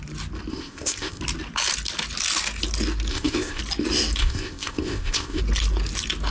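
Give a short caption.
Crisp papad crunching as it is bitten and chewed, with many sharp, irregular crunches alongside wet chewing.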